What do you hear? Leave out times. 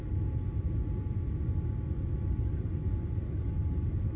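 Airliner cabin noise on approach.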